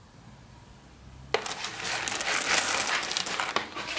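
Whole coffee beans poured from a foil bag into the bean hopper of an automatic coffee machine: a dense rattle of beans hitting the hopper that starts about one and a half seconds in.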